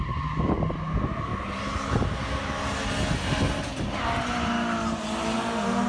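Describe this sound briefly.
Cars' engines running hard at high revs on a race track at full throttle, loud and continuous, mixed with tyre noise. The sound comes in suddenly and carries several engine notes that shift in pitch.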